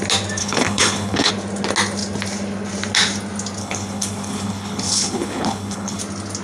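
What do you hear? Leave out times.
Hot mustard oil with tempering spices sizzling in a pan just taken off the flame.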